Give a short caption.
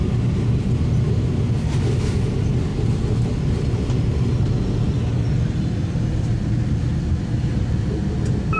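Régiolis B 84500 bi-mode train standing at a platform with its diesel engines idling.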